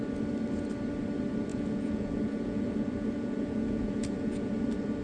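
Steady low hum with an even hiss, with a faint tick about four seconds in.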